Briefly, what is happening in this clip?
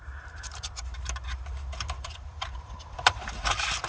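Plastic clicks and scrapes from handling a 2007 VW Jetta's body control module and its wiring harness as its retaining tabs are pushed outward to let the module drop down. Scattered short clicks throughout over a steady low rumble.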